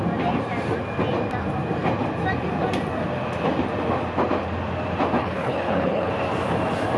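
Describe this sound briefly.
Steady rumble and rattle inside a moving train carriage, with scattered clicks and faint voices in the background.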